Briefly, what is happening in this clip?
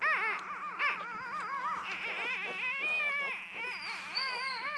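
Newborn English Springer Spaniel puppies squealing and whimpering: many high, wavering cries overlapping one another.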